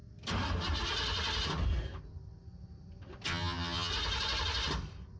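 1997 Chevrolet C1500 pickup engine cranking on the starter twice, about 1.5 seconds each time, without catching: a crank-no-start that the owner takes as a sign of moisture in the distributor.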